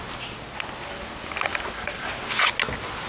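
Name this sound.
clicks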